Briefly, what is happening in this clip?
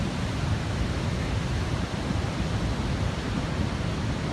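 Niagara's Horseshoe Falls: a huge volume of water pouring over the brink, making a steady, unbroken rushing noise heaviest in the low end.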